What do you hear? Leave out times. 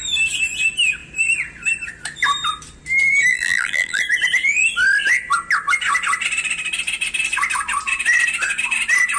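White-rumped shama (Bornean murai batu) singing.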